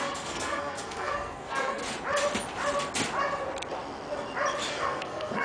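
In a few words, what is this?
dog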